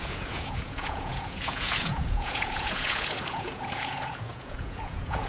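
Water splashing and trickling as African elephants drink and wade at the water's edge, trunks dipping into the water, with one louder splash about one and a half seconds in. A short mid-pitched call repeats roughly once a second behind it.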